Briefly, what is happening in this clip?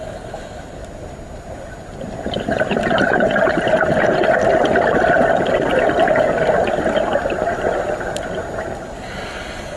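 Scuba diver breathing through a regulator.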